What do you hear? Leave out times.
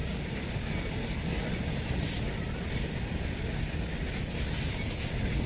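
Long goods train of covered freight wagons rolling past at trackside: a steady rumble and clatter of wagon wheels on the rails.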